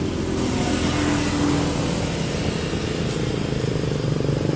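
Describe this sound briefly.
Steady low rumble of engine and traffic noise, swelling slightly a couple of times.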